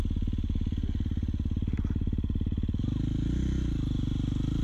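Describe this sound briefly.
Husqvarna FC450 dirt bike engine running while riding.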